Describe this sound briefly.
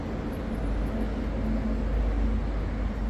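Steady street traffic noise, with a vehicle engine's low hum running through most of it.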